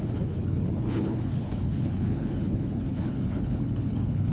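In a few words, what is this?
wind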